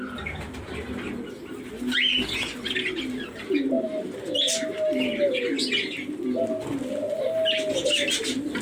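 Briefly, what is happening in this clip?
A flock of pigeons and doves cooing continuously, with frequent short, sharp higher sounds over the coos.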